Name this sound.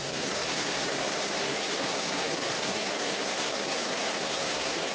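waterfall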